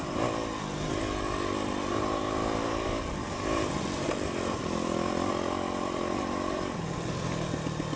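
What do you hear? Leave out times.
Dirt bike engine under load, revving up and falling back again and again.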